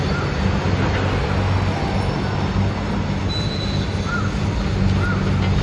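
Steady low rumble of city traffic and engines around a construction site, with short high chirps recurring about once a second.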